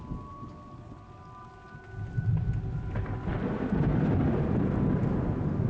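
Thunderstorm: steady rain with a deep rumble of thunder that swells from about two seconds in and is loudest in the second half. Faint steady tones sound over the rain in the first half.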